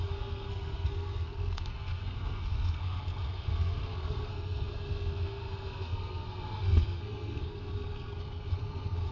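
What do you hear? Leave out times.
Wind buffeting the microphone of a bicycle-mounted camera on a fast road descent.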